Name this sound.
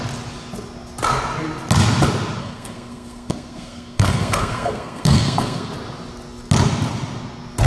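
basketball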